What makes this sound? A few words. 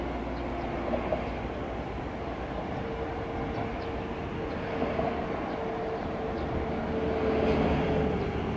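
train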